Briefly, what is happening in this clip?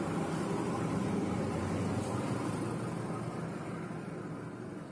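Diesel locomotive with a passenger train passing close by. The engine's steady drone builds as the locomotive approaches.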